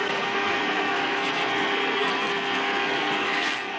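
Electric stand mixer running steadily, whisking egg whites: an even motor-and-gear hum.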